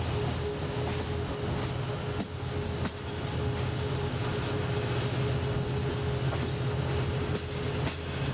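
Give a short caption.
Diesel-hauled passenger train running along the line, heard from aboard: a steady low drone with the wheels clicking irregularly over rail joints.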